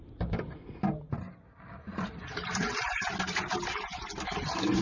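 Puddle water splashing and pouring from a perforated metal scoop into a plastic bucket while frog eggs are scooped out. A couple of light knocks come first, then about two seconds in a steady pour that grows louder.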